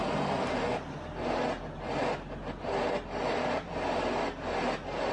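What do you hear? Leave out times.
FM radio static from a Fiat Doblo Continental VP2 head unit as it is tuned down the FM band between stations. The hiss cuts out briefly again and again as the tuner steps from one frequency to the next.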